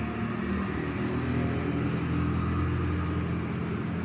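Eggplant bajji deep-frying in a kadai of hot oil over a gas burner: a faint steady sizzle over a low, even hum.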